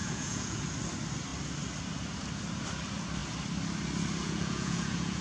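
Steady outdoor background noise: a low engine rumble from distant traffic under a broad hiss, growing slightly louder about three and a half seconds in as a motor vehicle passes.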